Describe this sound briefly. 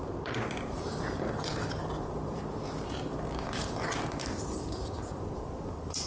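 Hands handling leather pieces and a wooden-handled tool on a cutting mat: light rubbing and shuffling with a few sharp clicks and taps.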